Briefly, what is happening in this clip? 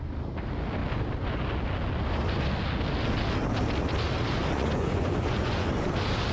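Wind buffeting the microphone over a motorcycle engine running steadily while riding.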